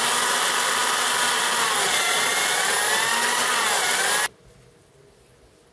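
Hand-held electric drill running and cutting into an aluminium block through a drill guide bushing, with a faint shifting squeal from the bit. It stops abruptly about four seconds in.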